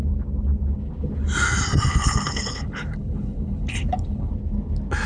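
Steady low rumble of wind buffeting the microphone on a ship's deck in heavy seas, with a low hum under it. Two hissing rushes come about one and a half seconds in and near the end, and a sharp knock comes about two seconds in.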